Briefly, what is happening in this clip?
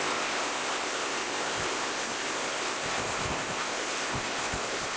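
Steady rush of falling water from a twin waterfall, two streams pouring down a rock face into one plunge pool.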